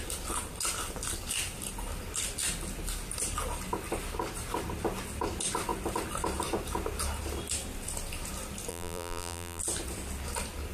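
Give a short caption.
Chewing and mouth smacking of a person eating rice and chicken by hand, with irregular soft clicks and squelches as fingers mix rice on a banana leaf.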